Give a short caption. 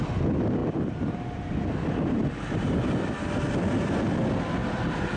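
Highway traffic passing close by: semi trucks and cars going past at speed, a steady rumble with tyres hissing on wet pavement. Now and then a faint engine or tyre tone drops in pitch as a vehicle goes by.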